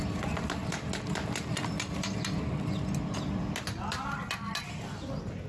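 Hammer knocking sand-cast aluminium parts free of their broken sand moulds: a quick run of sharp taps, about four a second, then a few spaced knocks, over a steady low rumble.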